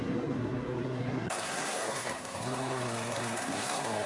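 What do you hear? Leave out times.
Ford F-350 mega mud truck's engine revving hard through open bull-horn exhaust stacks as it churns through a mud pit, the engine note rising and falling again and again.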